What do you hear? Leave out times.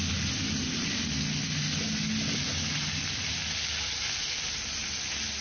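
Capsicum, onion and tomato strips sizzling steadily in hot oil in a kadai, with a slotted metal spatula in the pan.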